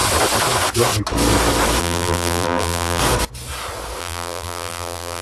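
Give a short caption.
Airbrush spraying paint in a steady hiss, laying a base coat on a crankbait.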